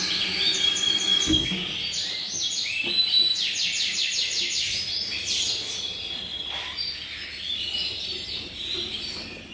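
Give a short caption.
Many canaries chirping and singing, with fast repeated trills.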